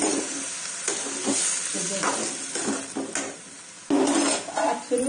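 A spoon scraping and stirring cauliflower, potato and onion in a metal kadai, with a light sizzle from the frying vegetables. About four seconds in, a loud metal clatter as the lid is set on the pan, then another short clink near the end.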